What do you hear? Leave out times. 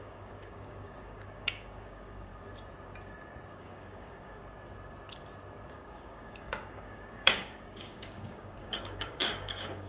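Plastic parts of a BV20 note acceptor being handled and fitted together: scattered, irregular clicks and taps.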